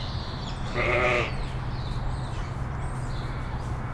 Adult sheep, one baa. Recorded on a Marantz PMD 661, 22 August 2021, with a Rode NT4.
field, Sheep